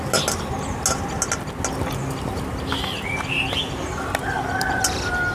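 Small birds chirping in the background, with several light clicks and taps as a steel mixer-grinder jar is tipped and emptied over a steel bowl.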